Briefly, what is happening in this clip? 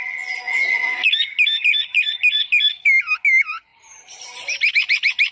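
A jamun (Java plum) leaf held between the lips and blown as a whistle to imitate birdsong. It gives a varied run of high warbling chirps, a held whistle, quick trills and downward-swooping notes.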